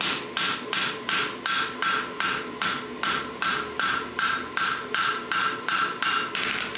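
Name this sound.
hammer on anvil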